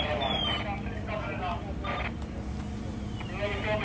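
Indistinct voices over the steady low rumble of idling fire apparatus engines, with short high sweeping tones near the start.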